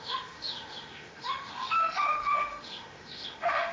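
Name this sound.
dog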